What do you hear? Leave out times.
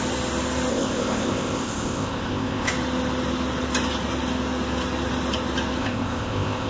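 Steady mechanical hum.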